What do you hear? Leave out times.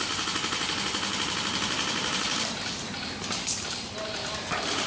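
Airsoft electric rifles firing full-auto, a fast mechanical rattle.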